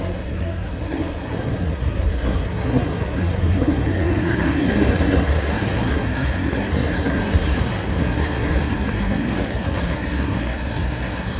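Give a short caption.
Freight train of autorack and hopper cars rolling past at a level crossing: a steady rumble of steel wheels on rail, with a faint wavering wheel squeal.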